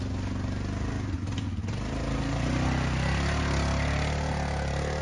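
Yamaha Grizzly ATV's single-cylinder four-stroke engine running under throttle on a dirt trail. It gets louder from about two seconds in and eases slightly near the end.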